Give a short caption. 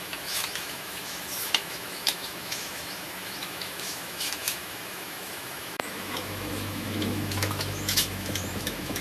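Light scattered clicks and crinkles of stiff insulating paper being pressed into the slots of an electric motor stator.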